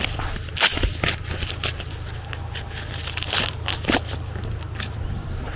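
Footsteps crunching on a gritty dirt road, with irregular crackles and a sharp crack about half a second in, over a faint low rumble.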